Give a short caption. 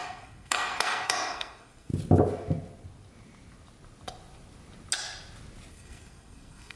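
Screwdriver clicking and scraping against an old Briggs & Stratton carburetor as it is pried open.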